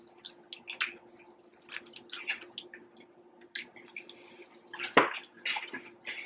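Plastic forks picking at fried food in styrofoam takeout containers: short, irregular clicks, scrapes and wet ticks, with one sharper knock about five seconds in. A faint steady hum runs underneath.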